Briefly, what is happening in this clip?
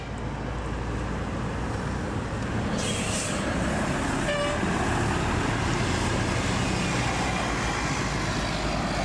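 Diesel coach buses driving up a winding hill road, engines running under load with the pitch rising and falling.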